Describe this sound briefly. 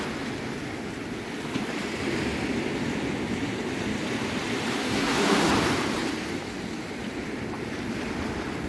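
Small waves of the Mediterranean Sea washing onto a sandy beach.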